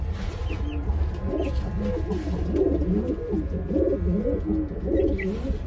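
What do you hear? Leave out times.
Kanta fancy pigeons cooing over and over, the low coos coming in close runs, with occasional sharp clicks among them.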